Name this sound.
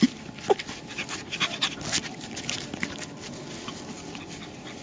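dog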